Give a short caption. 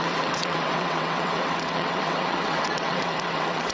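Diesel railcar of the Hayato no Kaze train idling at the platform: a loud, steady engine hum with a constant low tone.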